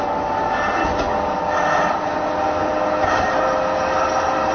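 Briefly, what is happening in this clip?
Hankai Tramway Type 351 tram running under power, its nose-suspended (tsurikake) traction motors and gears whining. The whine is several tones that climb slowly in pitch as the tram gathers speed.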